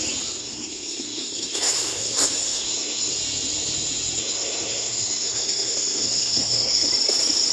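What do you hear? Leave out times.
Insects trilling steadily at a high pitch.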